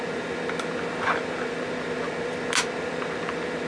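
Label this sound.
battery case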